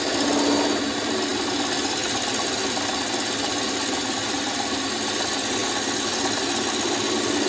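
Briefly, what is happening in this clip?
Wood lathe turning a bowl blank, a gouge cutting into the spinning wood with a continuous rasping shear that swells and eases a little as the cut goes on.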